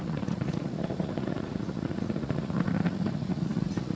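Falcon 9 first-stage rocket engines, nine Merlins, throttled down through the period of maximum dynamic pressure: a steady rumble with continuous crackling.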